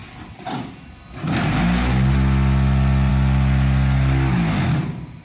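Vibration table of a TPM10000G concrete block machine. About one and a half seconds in, its servo vibration motors spin up to a loud, steady hum that rises in pitch as they come up to speed, hold for about three seconds while compacting the concrete in the mould, then wind down with a falling pitch. Before that there is quieter machine clatter with a single knock.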